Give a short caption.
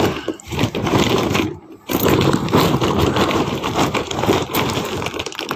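Woven plastic sack rustling and crinkling as a gloved hand stirs through lumps of roasted clay inside it, with the chunks clicking and scraping against each other.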